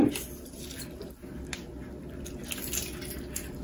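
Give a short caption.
Wet handling of raw chicken drumsticks over a bowl of water in a steel sink as the skin is pulled off by hand: drips and small splashes.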